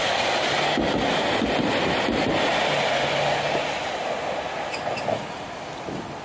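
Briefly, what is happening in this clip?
A Chikuho Electric Railroad 3000-series articulated tram approaches and passes close by on the track.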